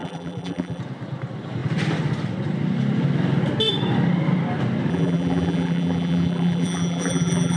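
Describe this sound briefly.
Motorcycle engine running steadily at low speed, with three short horn toots.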